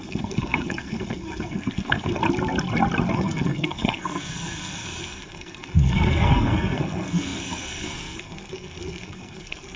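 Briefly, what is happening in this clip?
Scuba diver breathing through a regulator underwater: a hiss on each inhale.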